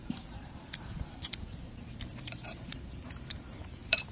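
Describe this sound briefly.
Metal spoons clinking and scraping against ceramic soup bowls as two people eat.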